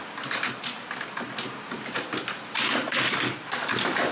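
A Boxer dog scrambling to climb out of a garden: irregular clattering taps and scrapes of claws and paws, with a loud cluster about three seconds in and more near the end.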